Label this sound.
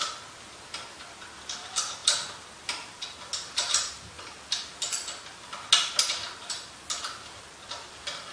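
hand tools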